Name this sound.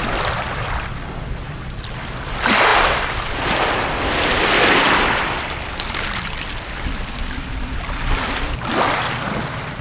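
waves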